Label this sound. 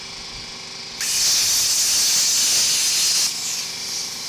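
chop saw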